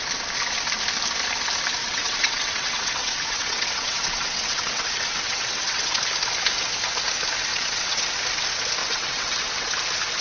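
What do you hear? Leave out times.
Heavy tropical-storm rain pouring down, a dense, steady hiss that does not let up.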